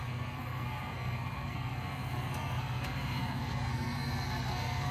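Diesel locomotive engine running with a steady low rumble, slowly growing a little louder.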